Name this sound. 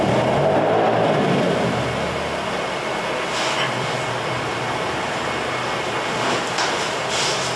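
room tone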